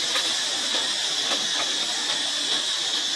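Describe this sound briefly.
A steady high-pitched hiss with a few faint clicks.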